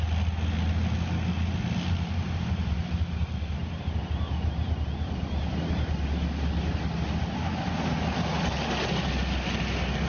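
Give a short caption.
Tanks driving past in a column: a loud, deep, steady engine rumble.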